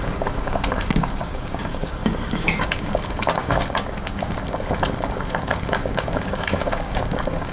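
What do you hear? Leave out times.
A metal spoon clinks and scrapes against a steel bowl and the pot as chopped lean meat is tipped into boiling rice porridge and stirred, over the porridge bubbling.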